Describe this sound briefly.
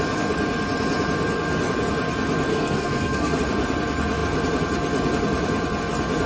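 ALCK6163X1500 CNC lathe running on a test, its chuck spinning with coolant spraying: a steady mechanical drone with a constant whine of several high tones throughout.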